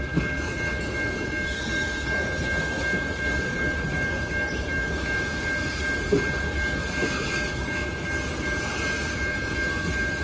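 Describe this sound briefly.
Freight train of covered hopper cars rolling past a grade crossing: a steady rumble and rattle of wheels on rail, with two sharp clunks and a steady high-pitched ringing throughout.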